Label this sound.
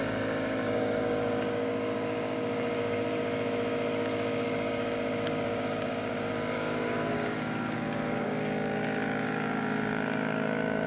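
vacuum sealer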